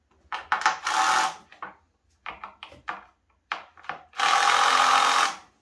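Cordless drill driving screws into wooden boards. The motor runs in a series of short trigger bursts, with one steady run of about a second around four and a half seconds in, then a few more short bursts near the end.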